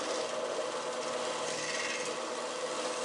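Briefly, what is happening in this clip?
Bandsaw running with a steady motor hum, its lower wheel spinning with no blade fitted, while a razor blade held against the wheel's electrical-tape tire scrapes off the excess at the edges, so the tire sits flush and the band will not ride over humps.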